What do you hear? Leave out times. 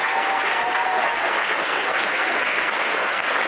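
Audience applauding, with steady dense clapping.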